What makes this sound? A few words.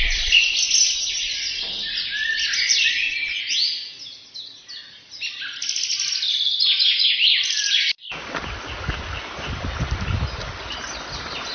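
birds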